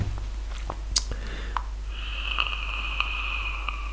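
Air drawn steadily through a pipe held at the lips, a steady airy whistle lasting about three seconds from about two seconds in, after a few small clicks of handling.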